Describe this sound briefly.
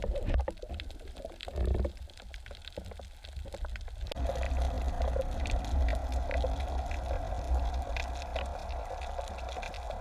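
Underwater sound picked up by a camera in its housing: a steady low water rumble with scattered clicks and knocks.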